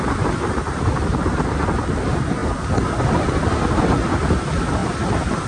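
Wind buffeting the microphone while riding an e-bike at speed: a loud, steady rumbling rush, heaviest in the low end.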